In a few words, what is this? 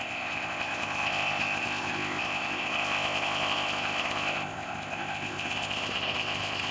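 tractor engine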